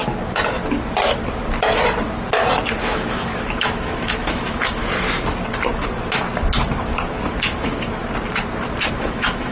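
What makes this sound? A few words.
spoon on plate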